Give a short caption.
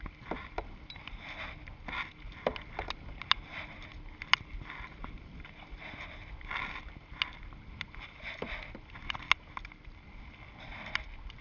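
Kayak paddling: paddle blades dipping and splashing in the water, with sharp knocks at irregular intervals.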